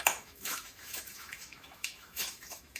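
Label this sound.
slime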